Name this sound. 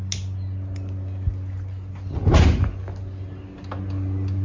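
fire ignition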